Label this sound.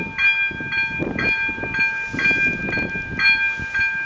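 crossing bell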